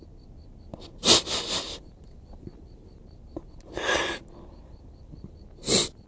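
A woman crying, sniffling in three short bursts, about one and a half, four, and five and a half seconds in.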